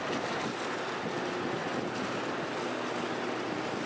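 Harbour ferry's engine running as the boat comes in to dock, under a steady rush of water and wind.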